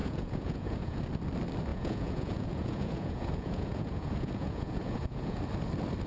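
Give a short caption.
Wind buffeting the microphone of a camera held out of a moving train's window, over the steady running noise of the train on the track.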